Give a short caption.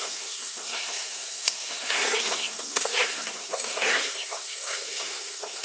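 Chickens clucking in a run of short, irregular calls, over a steady high hiss.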